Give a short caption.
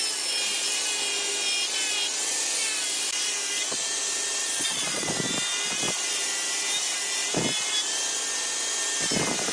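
Hand-held electric angle grinder with a sanding pad running against carved wood, its motor whine wavering as the pad bears on the workpiece.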